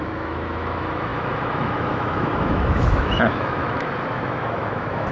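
Riding-along sound of a Honda Fan 150 single-cylinder motorcycle in city traffic: steady engine, road and wind noise, with a brief hiss about two and a half seconds in.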